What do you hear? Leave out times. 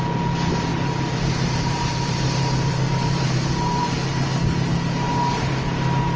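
Motorboat engine running steadily at towing speed, a constant low drone with a steady high whine over it, together with the rush of the wake and wind buffeting the microphone.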